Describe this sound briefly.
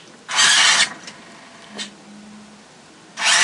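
Hobby servo motors of a six-axis robotic arm whirring in short bursts as its joints move.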